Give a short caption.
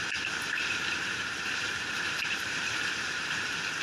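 Heavy rain falling steadily and pouring off a roof edge, with many sharp drops and splashes ticking through the hiss. No thunder is heard.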